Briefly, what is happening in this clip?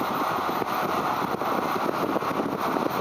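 Fendt 826 Vario tractor's six-cylinder diesel engine running steadily under load as it pulls a Horsch cultivator through the soil.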